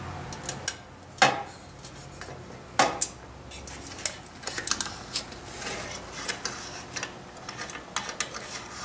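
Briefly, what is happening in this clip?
Air-pump plunger on a Coleman camp-stove fuel tank being worked in and out by hand: irregular metallic clicks and scraping.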